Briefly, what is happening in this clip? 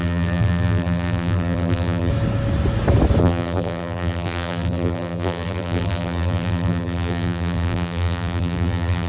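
Motorboat engine running at a steady hum, with wind buffeting the microphone and choppy water splashing.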